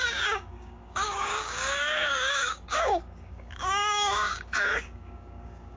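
A baby's loud, high-pitched cry-like squeals in several bursts, the longest lasting over a second, stopping about five seconds in.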